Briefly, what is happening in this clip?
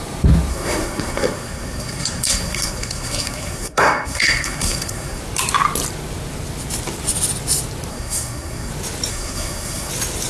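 Kitchen handling sounds.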